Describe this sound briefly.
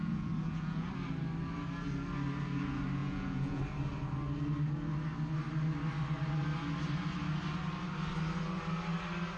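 Volkswagen Gol race car engine heard from inside the stripped, roll-caged cabin. It is blipped up and down several times.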